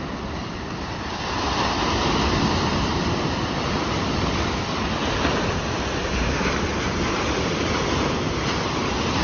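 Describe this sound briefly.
Small ocean waves breaking and surf washing ashore, with wind buffeting the microphone.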